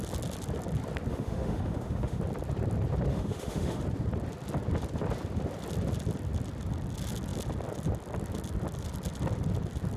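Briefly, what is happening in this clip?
Steady wind buffeting the microphone of a camera riding along a road, a loud low rumble with road noise mixed in.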